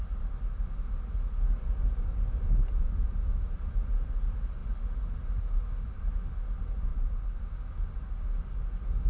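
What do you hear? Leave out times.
Loud, gusty low rumble of wind buffeting an outdoor nest-camera microphone, rising and falling continuously.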